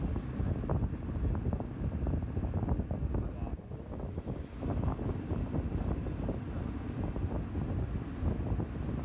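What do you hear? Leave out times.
Wind rumbling on the microphone on the open deck of a motor sightseeing boat, over the boat's engine and churning sea water.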